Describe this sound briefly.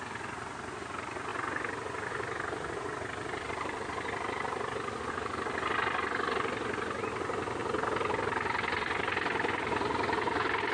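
English Electric Class 20 diesel locomotive D8188, its eight-cylinder English Electric engine running as it hauls a train, growing steadily louder as it approaches.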